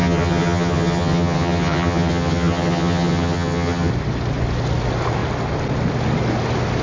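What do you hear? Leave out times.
Steady rush of wind and sea against the microphone, with a constant low rumble underneath.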